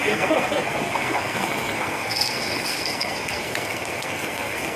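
Shallow stream water running steadily, with a few sharp clicks as hands work in the water.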